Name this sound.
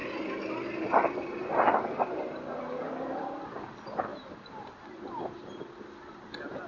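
street ambience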